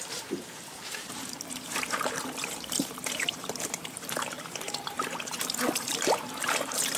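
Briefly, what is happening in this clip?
Water trickling and splashing as leafy vegetables are swished and washed by hand in a basin of water, with many small splashes and clicks.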